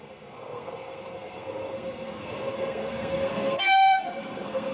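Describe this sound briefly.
Indian Railways WAG-9H electric locomotive hauling an express train, approaching and growing steadily louder, with a steady tone over the running noise.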